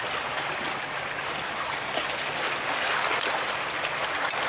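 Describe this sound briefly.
Steady wind and water washing on the rocks of a sea wall.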